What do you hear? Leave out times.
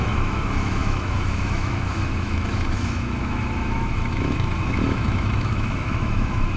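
ATV engine running as it rides along a dirt trail, with wind noise on the helmet microphone.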